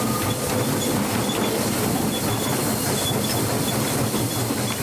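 Steam locomotive running, heard from inside its cab: a steady hiss of steam mixed with rattling and clanking from the running gear and wheels on the rails.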